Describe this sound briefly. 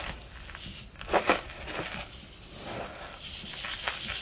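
A hand stroking a cat's fur, a soft rubbing swish with each stroke.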